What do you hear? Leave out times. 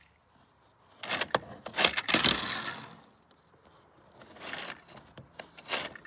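Plastic toy handling: a Lightning McQueen toy car being rolled and knocked about a plastic playset.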